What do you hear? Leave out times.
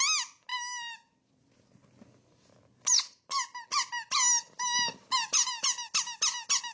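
Squeaky rubber toys, a Winnie the Pooh figure and a yellow rubber duck, squeezed again and again, giving quick runs of short high squeaks with gaps between.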